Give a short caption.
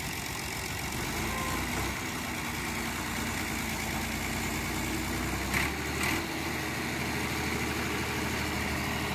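Massey Ferguson 260 tractor's three-cylinder diesel engine running while it hauls a trolley heaped with sand through soft ground, its engine speed rising and falling. A couple of sharp knocks stand out.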